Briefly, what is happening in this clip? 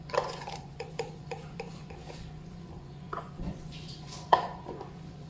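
Metal teaspoon clinking against a glass bowl.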